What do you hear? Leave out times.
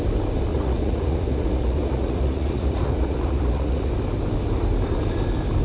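Steady low rumble of background noise with a fainter hiss above it, even throughout, with no distinct knocks or voices standing out.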